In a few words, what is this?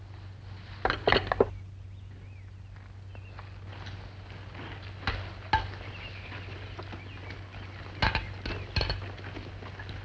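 pistol handling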